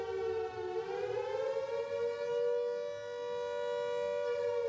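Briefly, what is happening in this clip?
Civil defence air raid siren wailing with two close, clashing tones that move together.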